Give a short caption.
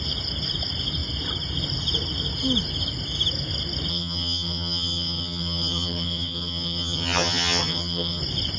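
Night insects chirring steadily in several high-pitched bands, a constant fine pulsing drone, with a low background rumble.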